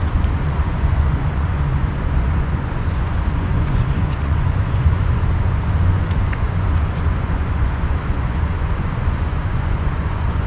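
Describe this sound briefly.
Steady low outdoor rumble.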